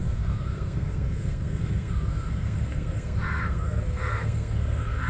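Crows cawing: three short harsh caws in the second half, over a short wavering whistle that repeats about every second and a half and a steady low rumble.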